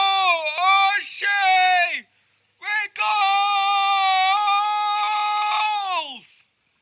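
A young man's loud, wordless vocalising in long held notes: one wavering note for nearly three seconds, a brief break, then a longer steady note that falls in pitch and dies away about six seconds in.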